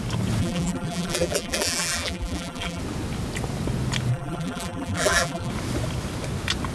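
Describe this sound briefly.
Metal utensils clinking and scraping against camp cookware: many short, sharp clinks at an uneven pace, with a few longer scrapes like stirring.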